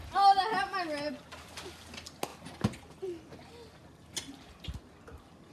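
A child's high-pitched voice calls out for about a second near the start, then a quiet stretch of faint pool-water sound broken by a few sharp clicks.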